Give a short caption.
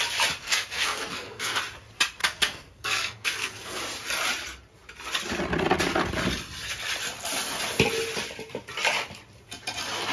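Hand-mixing and laying of concrete: shovels and trowels scraping through wet concrete and gravel, with metal mortar pans clanking as concrete is tipped out and spread. The strokes are irregular and come throughout.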